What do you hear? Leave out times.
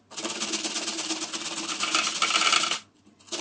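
Carrots being grated by hand on a stainless steel box grater: a fast, rhythmic rasping of strokes, in stretches broken by several brief gaps.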